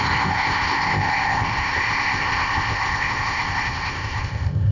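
A motorcycle engine running at a steady idle, a fast even putter. The wider street noise above it drops away near the end, leaving only the engine.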